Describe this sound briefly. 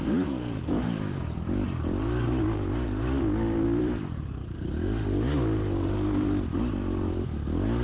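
Dirt bike engine under hard racing throttle, revving up and falling back over and over as it shifts and slows between sections.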